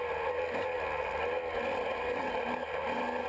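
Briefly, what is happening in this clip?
Honda CR125's two-stroke single-cylinder engine revving up and down as the dirt bike is ridden along a trail.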